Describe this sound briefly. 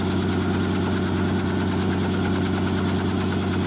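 Small two-bladed helicopter running on the ground with its main rotor turning, a loud, steady engine and rotor hum that holds one pitch throughout.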